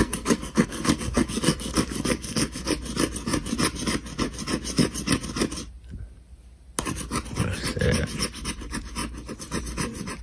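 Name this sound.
lottery ticket scratching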